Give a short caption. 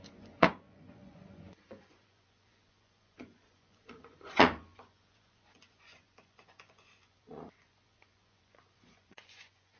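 Aerosol spray paint can in use.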